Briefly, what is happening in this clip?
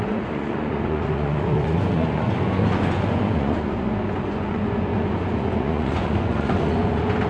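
Heuliez GX 327 city bus under way: a steady low engine and drivetrain drone, with a whine that rises and falls in pitch as the bus changes speed, and scattered knocks and rattles.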